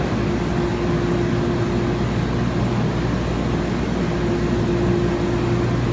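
Jetted bathtub's pump motor running with a steady hum, water churning through the jets.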